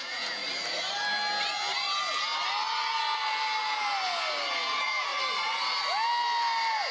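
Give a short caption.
Crowd of schoolchildren cheering and screaming, many high voices shouting at once, with several long drawn-out shouts standing out above the din.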